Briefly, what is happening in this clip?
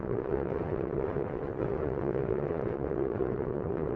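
Wind buffeting the camera microphone: a loud, steady rushing noise with no breaks.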